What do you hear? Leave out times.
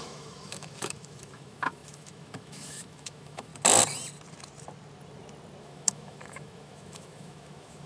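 Work sounds from taking a car's door trim panel off with a cordless drill-driver and hand tools: scattered clicks, rattles and short knocks of the driver, screws and plastic trim over a steady low hum.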